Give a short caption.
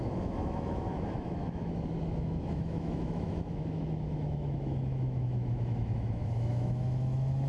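Motorcycle engine running at speed, its note rising and falling as the throttle opens and closes through the bends.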